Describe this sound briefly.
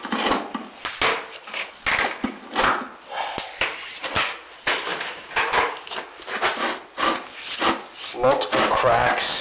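A chimney inspection camera and its cable scraping, rubbing and knocking against the clay flue tile as it travels down the flue: a loud, continuous clatter of scrapes and knocks.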